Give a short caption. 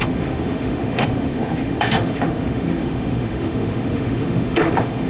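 A few light clicks and taps from the EdgeRouter PoE's perforated metal lid as it is handled and lifted off the chassis.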